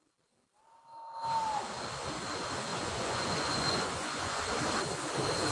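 Dead silence, then about a second and a half in a faint steady hiss of background noise begins, with a thin high tone running through it and a brief whistle-like tone near its start.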